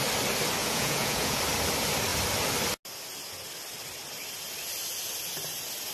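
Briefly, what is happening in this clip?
Water of a small rocky waterfall rushing and splashing down over boulders in a steady rush.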